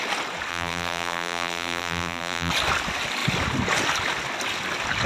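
Floodwater rushing and sloshing: a steady watery noise with irregular low sloshes.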